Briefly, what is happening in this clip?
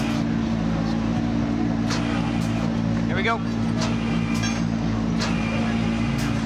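Steady, unchanging drone from the flatbed tow truck running its bed hydraulics while the supercar is lowered down the tilted bed, with crowd chatter and scattered sharp clicks over it.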